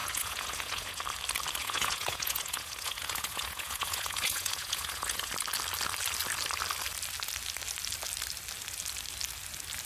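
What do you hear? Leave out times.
Bacon sizzling and crackling in a frying pan.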